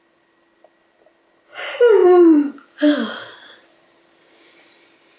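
A woman's wordless vocal sounds: a drawn-out sound with falling pitch about one and a half seconds in, followed straight after by a shorter, softer one.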